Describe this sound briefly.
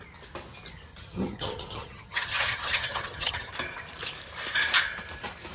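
American Bully dog close to the microphone, making a run of rough noises with its nose and mouth. There are a couple of knocks early on.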